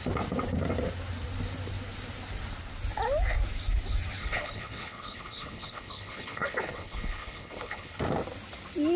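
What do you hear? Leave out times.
Roosters crowing.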